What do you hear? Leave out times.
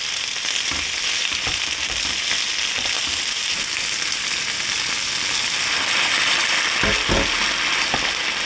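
Food sizzling as it fries in a hot pan, with a few sharp knocks of a utensil.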